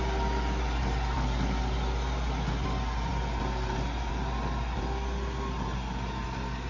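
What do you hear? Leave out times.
Tractor engine running steadily at a constant speed while the tractor pulls a disc plough through wet field soil.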